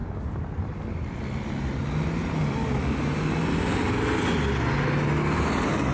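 A road vehicle passing by on a street, its noise and engine hum swelling louder over a few seconds and easing off near the end.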